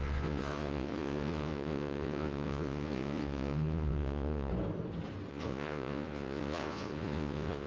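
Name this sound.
forklift, brick machine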